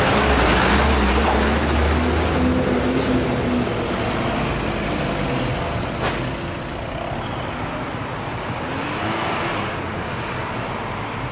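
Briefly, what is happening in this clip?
Road traffic on a busy street.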